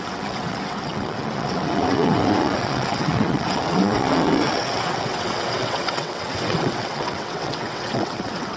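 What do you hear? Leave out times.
Small open fishing boat under way, its motor running with water and wind noise.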